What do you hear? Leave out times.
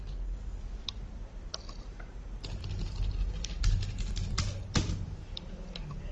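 Irregular clicking from a computer mouse and keyboard, in small clusters with pauses between, over a steady low hum.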